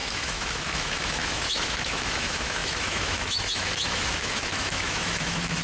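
Forest ambience: an even, rain-like hiss, with a few short, high bird chirps, two of them close together about three and a half seconds in.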